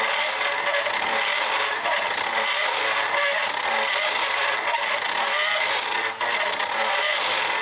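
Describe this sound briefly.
Cron Craft CNC router's spindle driving a fishtail bit through acrylic sheet at 6000 RPM, a loud rough cutting noise over a steady whine, at a depth per pass and feed rate that are suspected to be too high.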